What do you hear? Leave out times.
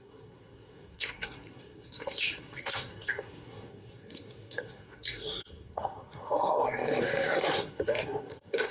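Close-miked eating: chewing and biting of French fries, burger and cucumber salad, heard as scattered wet mouth clicks and small crunches.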